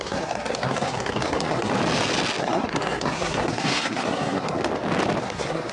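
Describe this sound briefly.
Many fireworks and firecrackers going off at once in a dense, continuous crackle.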